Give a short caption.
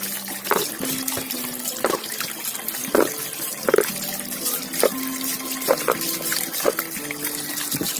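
Water splashing and dripping in a basin as peeled bananas are lifted out of it by hand, with a dozen or so separate splashes over a steady watery hiss.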